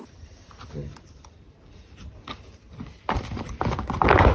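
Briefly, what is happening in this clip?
IKEA RENSARE plastic mesh bag being unrolled, unwrapped and handled, crinkling and rustling.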